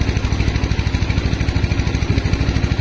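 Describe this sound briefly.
Band sawmill running with a steady mechanical drone, its level even throughout.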